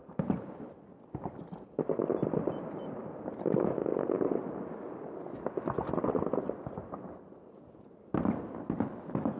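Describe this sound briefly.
Aerial fireworks going off in close volleys: sharp bangs and crackles, each trailing off in a rolling echo, with brief lulls between salvos.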